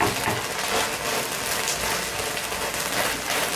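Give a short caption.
Semolina cheela frying in oil in a non-stick pan on high flame, with a steady sizzle. A wooden spatula taps and scrapes against the pan now and then.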